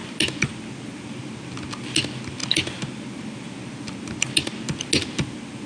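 Computer mouse clicking several times, some clicks in quick pairs, as entries are picked from a dropdown menu, against near silence.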